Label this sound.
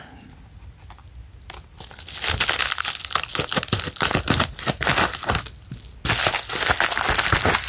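mailer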